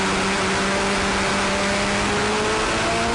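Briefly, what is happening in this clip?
Juno SSE sports racing car's engine under way at speed, heard from the open cockpit under heavy wind and road noise.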